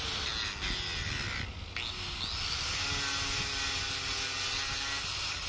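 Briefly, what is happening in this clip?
Electric angle grinder with an abrasive disc running against carved wood, shaping and smoothing the surface. Its motor pitch sags and recovers as the disc bites and eases off.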